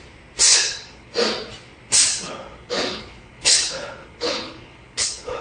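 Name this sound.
breathing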